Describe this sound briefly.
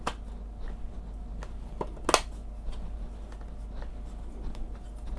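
Sharp plastic clicks and knocks from a refilled HP 107 laser toner cartridge being handled and reassembled.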